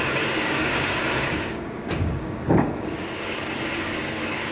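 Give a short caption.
CNC lathe running with a steady hiss while a gold-coated drill cuts a center hole in the spinning bar.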